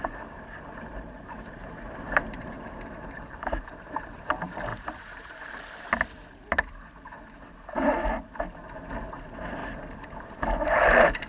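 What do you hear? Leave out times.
Sailing dinghy moving fast under sail: water rushing and splashing along the hull, with irregular sharp slaps of waves against the bow, a few of them much louder.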